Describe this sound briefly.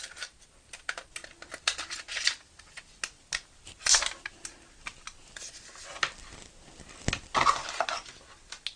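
Hands handling a Panasonic SJ-MJ50 portable MiniDisc player.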